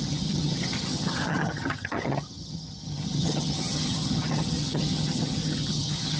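Car taillight assembly being worked loose and pulled out of its housing by hand. About one and a half seconds in there is a loud cluster of plastic clunks and scrapes, and a single click a few seconds later, over a steady low background hum.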